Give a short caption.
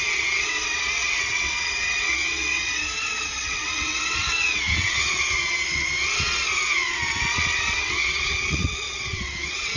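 FPV quadcopter's 2206 brushless motors spinning props inside 3D-printed polypropylene ducts: a high, buzzing whine with several pitches that waver up and down together as the throttle changes in flight.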